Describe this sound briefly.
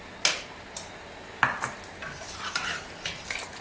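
A spoon clinking and knocking against a stainless steel cooking pot as a thick stew is stirred: scattered sharp clinks.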